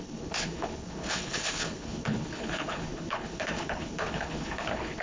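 Plastic spoon clicking and scraping against the inside of a plastic measuring jug while a thick liquid is stirred, in light irregular ticks. One duller knock comes a little over one and a half seconds in.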